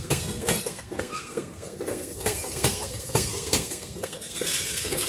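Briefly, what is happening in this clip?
Loaded freight tank cars rolling slowly past: steel wheels clicking and clanking over the rail joints, with short, thin wheel squeals now and then.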